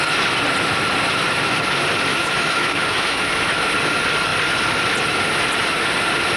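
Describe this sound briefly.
South African Railways class 25 condensing steam locomotive running under way, heard from the cab: a steady rush with a high, even whine from its exhaust-steam turbines and no chuffing exhaust beat.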